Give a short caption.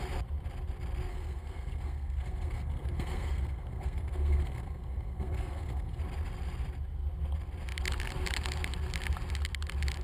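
Hurricane-force wind buffeting the microphone of a hood-mounted camera in a steady low rumble, over the rushing of storm-surge waves washing across the seafront.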